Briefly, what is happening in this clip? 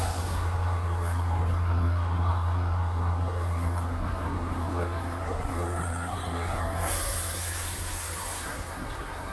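Busy city-street traffic with passersby talking.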